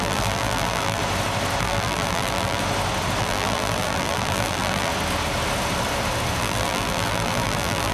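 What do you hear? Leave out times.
Cessna 150's four-cylinder Continental O-200 engine and propeller running at reduced power on the landing approach, heard inside the cabin over steady airflow noise.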